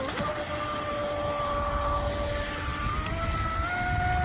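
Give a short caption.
RC speedboat's brushless electric motor whining at speed.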